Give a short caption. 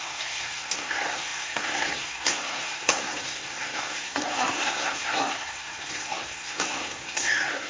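Finely chopped garlic, ginger and green chilli sizzling in hot oil in a metal kadhai as they are sautéed.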